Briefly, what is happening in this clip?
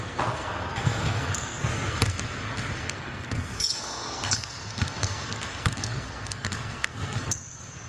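A basketball dribbled on a hardwood gym floor, repeated sharp bounces in uneven runs, with sneakers squeaking in short high chirps between them.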